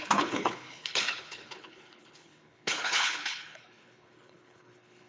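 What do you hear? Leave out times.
Metal parts of a SawStop table saw being handled while its brake cartridge is changed: bursts of clanks and rattles, in four clusters, over a faint steady hum.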